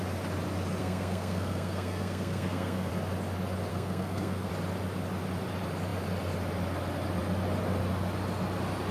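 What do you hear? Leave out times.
Dipper dredge's machinery running with a steady, deep mechanical hum while it works its bucket.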